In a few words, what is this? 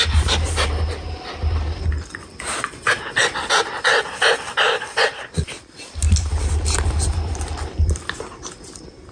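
dog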